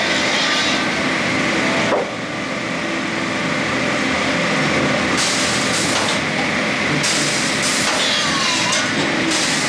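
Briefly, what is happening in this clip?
Pallet mill machinery running steadily, its motor-driven circular saw cutting timber cants in a repeating cycle.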